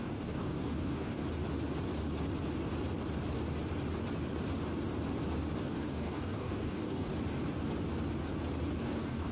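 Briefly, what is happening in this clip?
Combine harvester at work in a rice crop: its engine and threshing machinery run with a steady, loud drone while the header reel turns and cuts.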